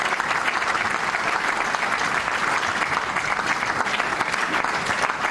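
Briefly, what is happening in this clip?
Audience applauding, a dense steady clapping that holds without a break.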